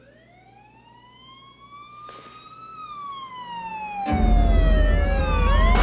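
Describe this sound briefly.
Several police car sirens wailing, rising and falling in overlapping sweeps.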